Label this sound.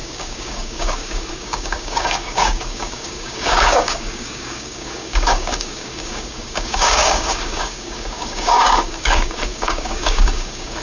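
shoe rubbing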